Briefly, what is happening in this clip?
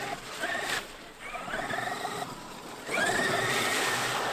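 Traxxas X-Maxx brushless electric RC monster truck driving, its motor and drivetrain whining and rising and falling in pitch with the throttle.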